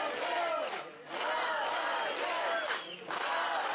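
Audience crowd shouting and cheering together, many voices at once, with a few sharp claps among them.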